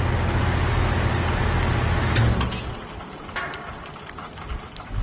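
Goodman 2.5-ton heat pump outdoor unit running in heat mode with a steady low hum, then shutting down about two and a half seconds in: a click, and the hum dies away. After that only faint scattered ticks remain.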